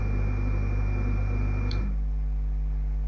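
Room tone of the recording: a steady low electrical hum under a hiss and a thin high whine. About two seconds in, a faint click; the hiss and whine then drop away and the hum carries on.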